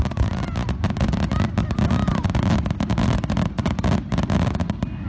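Fireworks crackling: a dense run of rapid, sharp pops that thins out near the end.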